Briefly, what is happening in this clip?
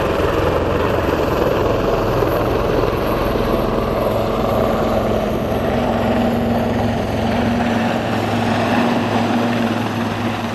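Helicopters in flight, with turbine and rotor noise. For the first two-thirds a twin-turbine Sikorsky S-76 passes overhead and low. After a sudden cut, a single-engine Airbus AS350 Squirrel flies overhead with a steadier low hum.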